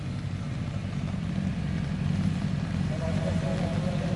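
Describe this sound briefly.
Subaru rally car's flat-four engine revving hard, its pitch climbing and dropping through gear changes as the car slides on wet tarmac.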